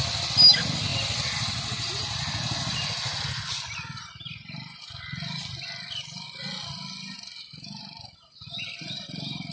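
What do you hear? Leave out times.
Small motorcycle's engine running at low speed as it is ridden slowly through a cone course, its note rising and falling with the throttle.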